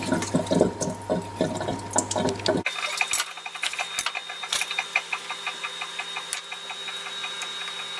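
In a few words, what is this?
water tap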